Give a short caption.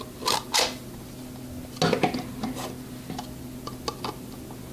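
3D-printed plastic model rocket parts handled and fitted together: a scatter of short clicks and clacks of plastic on plastic.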